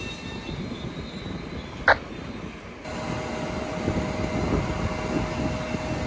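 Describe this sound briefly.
Metro-North electric commuter train moving slowly along the track.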